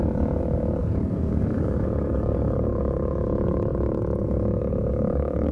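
Yamaha R15 V3's single-cylinder engine running steadily at a low cruising speed, heard from the rider's seat, with other motorcycles of a group ride around it and wind and road noise beneath.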